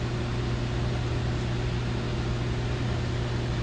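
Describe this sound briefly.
Steady room machinery noise: an even fan-like whir over a constant low hum.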